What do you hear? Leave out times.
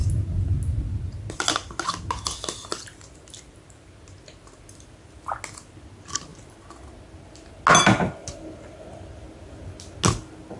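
Metal spoon scraping and clicking against a plastic yogurt cup, with soft mouth sounds of eating.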